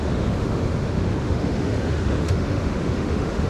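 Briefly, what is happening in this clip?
Steady rushing of flowing river water, a loud even noise with no pitch.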